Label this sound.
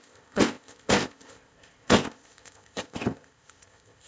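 hammer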